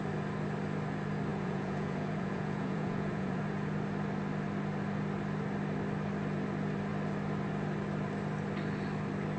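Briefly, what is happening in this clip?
Samsung microwave oven running with a steady low hum while it cooks.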